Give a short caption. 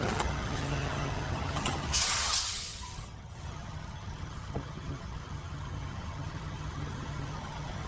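Semi-truck's diesel engine idling with a steady low hum.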